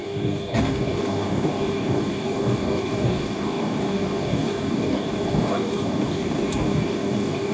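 Bosch WFO2467GB front-loading washing machine tumbling a wet load in its drum, the water sloshing over a steady motor hum, with a sharp click about half a second in.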